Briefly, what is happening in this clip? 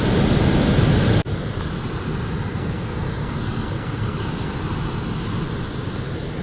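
Indoor air handler running with its electric heat strips on.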